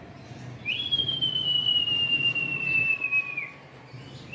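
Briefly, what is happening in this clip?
A person whistling to a flock of circling pigeons: two long, high notes that slowly fall in pitch with a slight waver.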